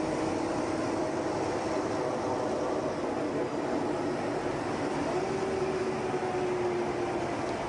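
Scania K320UA articulated bus heard from inside the passenger cabin while driving: a steady engine and drivetrain drone with road noise, and a whining tone that steps up in pitch about five and a half seconds in.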